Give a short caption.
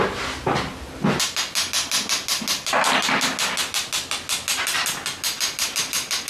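A few scattered light knocks.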